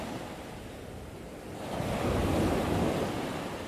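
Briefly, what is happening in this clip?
Pacific surf breaking on a sandy beach.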